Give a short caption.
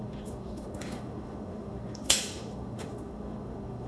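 Cooked crawfish shells cracking and snapping as they are peeled by hand, with small wet squishy clicks in between.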